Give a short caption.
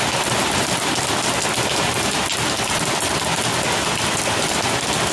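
Steady rain falling on plant leaves.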